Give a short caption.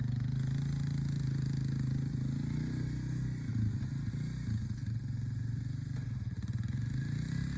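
1995 Honda Fourtrax ATV's single-cylinder four-stroke engine running as the quad is ridden, its pitch repeatedly rising and falling as the throttle is opened and eased off.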